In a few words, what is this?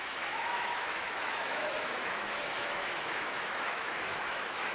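applause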